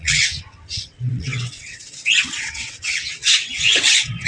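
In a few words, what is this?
parrot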